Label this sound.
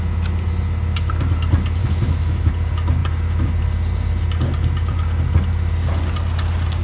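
brush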